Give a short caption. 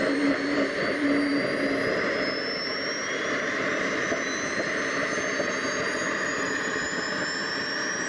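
Twin model jet turbines of a radio-controlled MiG-29 spooling up at start.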